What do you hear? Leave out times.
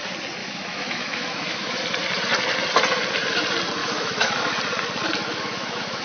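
Steady outdoor background noise with a faint low hum, broken by a few sharp clicks or rustles.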